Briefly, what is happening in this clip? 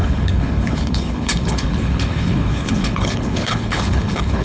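A metal ladle clinking against an embossed metal bowl as soup is served into it: a few short sharp clinks.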